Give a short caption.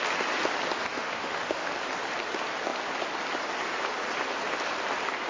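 Large audience applauding steadily: many hands clapping at once in a dense, even patter.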